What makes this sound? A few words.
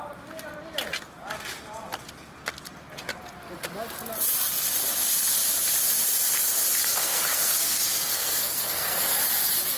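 plastic flakes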